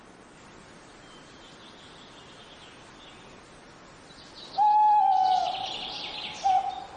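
Owl hooting: a long hoot about four and a half seconds in, a short one, then another long hoot near the end. These come over a quiet background with faint small-bird chirps.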